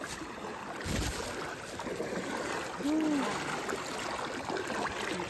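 Water splashing and churning as a person wades fast through a shallow river, with a sharp thump about a second in and a short rising-then-falling call a little past the middle.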